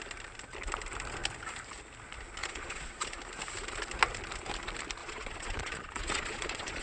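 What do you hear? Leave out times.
Mountain bike descending a rough dirt singletrack at speed: tyres on dirt and the bike rattling over bumps, with wind rushing over the camera microphone.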